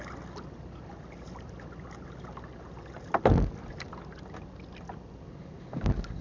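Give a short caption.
Small boat engine running steadily at a constant pitch.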